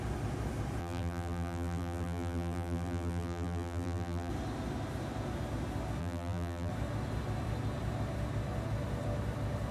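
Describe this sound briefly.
A steady, loud, low droning rumble with a hum in it, unbroken throughout.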